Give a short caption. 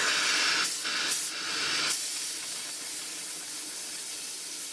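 Oxy-fuel cutting torch hissing as it cuts through thick welded steel plate.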